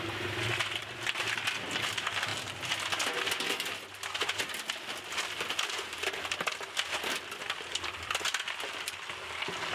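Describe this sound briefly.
Old Sears and Roebuck electric cement mixer running with its drum tipped, a wet concrete mix tumbling and pouring out with a dense gritty rattle of stones and sand over the steady hum of the motor.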